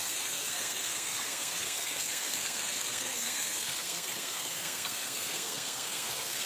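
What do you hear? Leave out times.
Steady rush of water, a dense even hiss without breaks.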